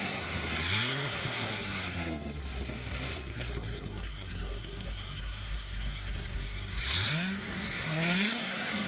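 The 7.0-litre LS7 V8 of a 2008 Corvette Z06 with an aftermarket performance camshaft, heard at its quad exhaust tips. It is revved once about half a second in and idles steadily for a few seconds. Near the end it is blipped twice more, then dies away.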